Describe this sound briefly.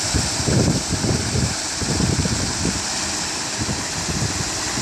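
Paddlewheel aerators churning pond water.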